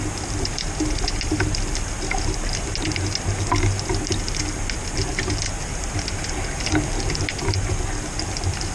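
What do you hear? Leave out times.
Underwater ambience picked up through a camera housing: a constant scatter of sharp, irregular clicks and crackles over a low rumble.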